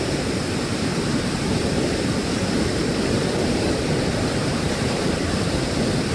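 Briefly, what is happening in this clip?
Water pouring over a weir and churning through foaming rapids below it: a steady, unbroken rush of white water.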